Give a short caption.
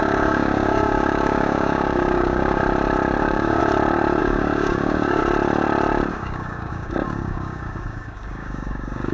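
125cc pit bike engine running under throttle while riding, revving up and easing off again and again.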